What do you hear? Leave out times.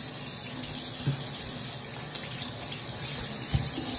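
Bathroom sink tap running steadily into the basin, with a few brief knocks and splashes as hands work in the water.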